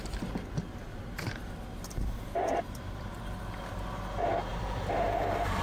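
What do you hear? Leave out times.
A vehicle engine idling steadily, with scattered clicks and a few short tones.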